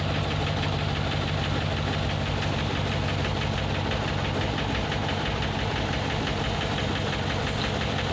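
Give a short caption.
The 6.0-litre V8 of a 2009 GMC Yukon Hybrid running rough with a cylinder misfire, with a steady hum and a rapid, even mechanical noise on top. On hybrids such noise typically comes with a simple misfire even though it sounds like catastrophic internal damage.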